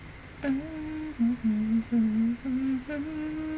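A woman humming a short tune with her mouth closed, about six held notes that dip lower in the middle and climb back to the starting pitch, beginning about half a second in.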